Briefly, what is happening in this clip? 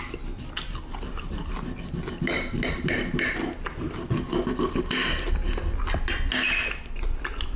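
Knife and fork cutting through a seared duck breast on a ceramic plate, with repeated scrapes and clinks of metal on the plate and a few louder scraping strokes.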